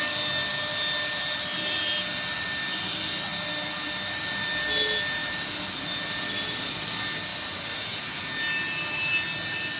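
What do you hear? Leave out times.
CNC router spindle running with a steady high whine as the bit carves a wooden relief panel, with scattered sharp ticks from the cutting.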